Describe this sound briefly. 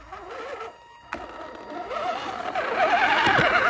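Radio-controlled scale crawler trucks running on a dirt trail: electric motor and drivetrain whine that wavers up and down in pitch with the throttle.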